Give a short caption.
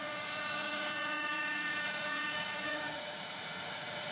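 A high-speed CNC router spindle carves wood: a steady pitched whine over the hiss of the bit cutting.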